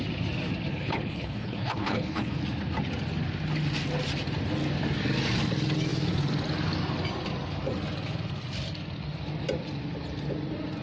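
Steady low engine hum that swells to its loudest about six seconds in and then eases off, with a few sharp metallic clicks as the rear coil spring and shock are handled.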